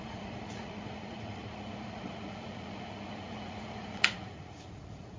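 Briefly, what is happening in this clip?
Smarter TIG-180S DC inverter welding machine switched on, its cooling fan running with a steady electrical hum.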